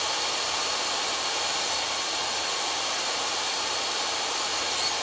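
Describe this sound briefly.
Jobsite table saw running steadily with a high whine while small pieces of wood are pushed through along the fence.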